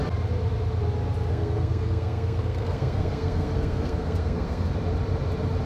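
A tour coach driving at motorway speed, heard from inside the cabin: a steady low rumble of engine and tyres on the road with a faint constant whine above it.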